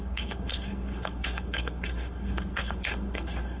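Tarot cards being shuffled by hand: an irregular run of light card clicks and slaps, several a second, over a faint steady low hum.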